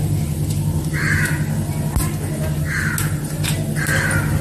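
A crow cawing three times, each caw about half a second long. A single sharp click falls between the first and second caws.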